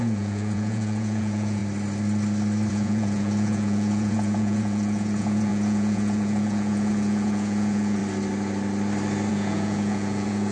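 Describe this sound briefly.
McLaren P1's twin-turbo V8 running.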